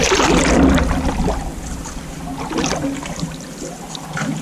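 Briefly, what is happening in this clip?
Canoe being paddled through still water: paddle strokes swishing and dripping, with occasional light knocks against the canoe.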